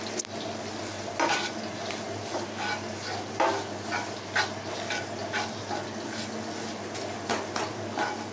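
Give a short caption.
Wooden spatula scraping and tapping irregularly around a non-stick frying pan as an onion-and-spice mixture is stirred in oil, with frying sizzle underneath.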